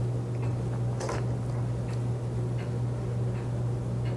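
A few faint clicks and light knocks over a steady low hum.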